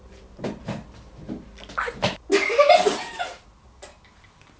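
People laughing: short laughs, then a louder, breathy burst of laughter about two and a half seconds in that dies away after about a second.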